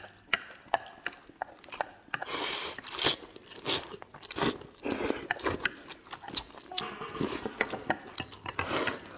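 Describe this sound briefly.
Two people eating wide flat noodles: slurping them up and chewing, in irregular bursts with a few longer slurps.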